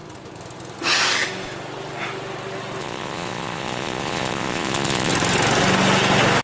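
A low, droning sound-design swell that rises steadily in loudness and cuts off abruptly near the end, as at a scene cut. About a second in there is a short, sharp, breathy gasp from the crying man.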